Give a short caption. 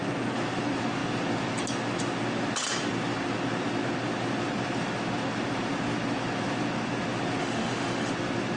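Steady fan-like hum of room ventilation.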